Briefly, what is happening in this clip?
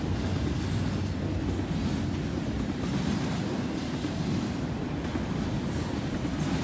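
Double-stack intermodal well cars of a freight train rolling past close by: a steady loud rumble with wheels clattering over the rail joints.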